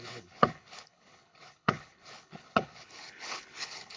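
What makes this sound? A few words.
hand saw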